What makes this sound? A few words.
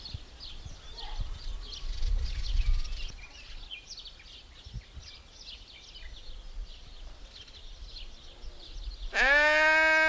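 sheep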